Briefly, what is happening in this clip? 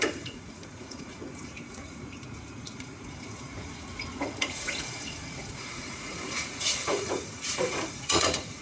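A metal ladle clinking and knocking against an aluminium cooking pot of broth, a dozen or so scattered strikes in small clusters, some ringing briefly.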